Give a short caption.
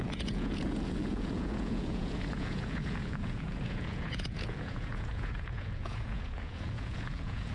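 Wind buffeting the microphone of an on-board camera on a moving bicycle, a loud steady rumble.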